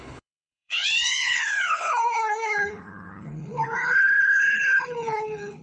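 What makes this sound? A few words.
cat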